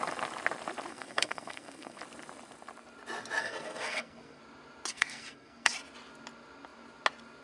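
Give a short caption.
Camp cooking sounds.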